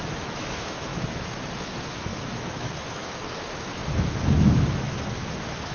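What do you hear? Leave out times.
Heavy rain falling steadily, with thunder.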